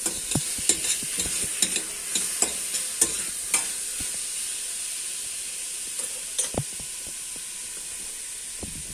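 Diced chicken breast sizzling in a stainless steel pot over a gas burner while it is stirred, the utensil clicking and scraping against the pot several times a second. The stirring stops about four seconds in, with a couple more clinks near seven seconds, while the steady sizzle goes on until it cuts off just before the end.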